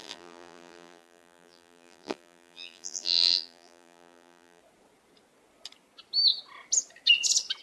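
Birds chirping in short shrill calls: a few around the start, a pause of about two seconds, then a busier stretch ending in a fast, even run of chirps.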